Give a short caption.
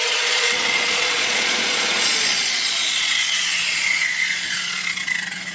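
Angle grinder grinding through steel rivets on a bus radiator fan's shroud ring.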